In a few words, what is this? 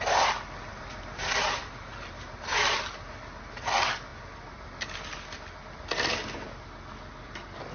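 scraping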